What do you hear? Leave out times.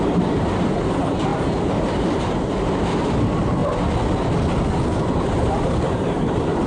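Interior of a 1985 R62A subway car running through a tunnel: a steady, loud rumble of wheels on rail.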